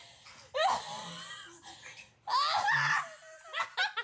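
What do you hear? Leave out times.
Young women laughing hard in fits.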